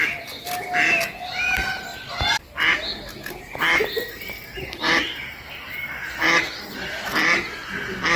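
Waterfowl calling over and over, a short honking call about once a second.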